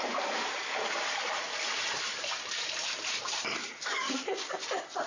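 Water splashing and streaming off a person climbing out of an ice-cold swimming pool, then short gasping, grunting breaths from the cold.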